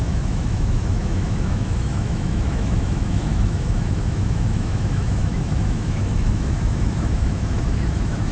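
Steady low rumble of a lorry's diesel engine and tyre/road noise heard inside the cab while cruising at speed.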